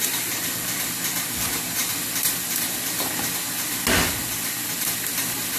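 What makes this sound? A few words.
egg cracking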